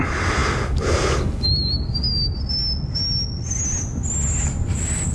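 A young man whistling an extremely high note in a world-record attempt for the highest note whistled, pushing the pitch up in small steps over a few seconds to a piercing peak, then dipping slightly near the end. A breathy rush comes before the whistle starts.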